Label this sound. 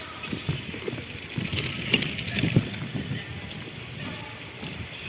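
footsteps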